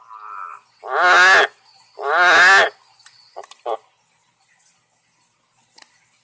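Male Amazon milk frog giving his courtship call: a soft lead-in note, then two loud croaks about a second apart, followed by two short clucks. Another croak begins at the very end.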